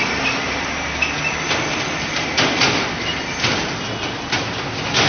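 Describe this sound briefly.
After a brief silence, heavy diesel vehicles (trucks and a minibus) run in steady roadside traffic noise, with a few sharp knocks.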